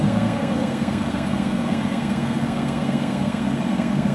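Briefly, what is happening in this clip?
Vehicle engine running at a steady low hum, its pitch not rising or falling.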